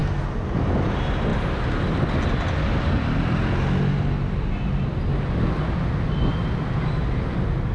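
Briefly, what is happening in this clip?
City street traffic with motor scooters and cars running and passing close by, a steady engine hum throughout.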